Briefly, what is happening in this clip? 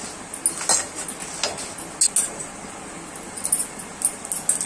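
Steel spoon scraping and clinking against an iron kadai as roasted dry red chillies are scooped out.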